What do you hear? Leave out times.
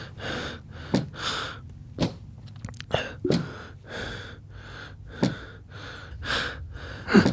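A man breathing heavily, about a dozen sharp, ragged gasps and breaths coming irregularly, with short pauses between them.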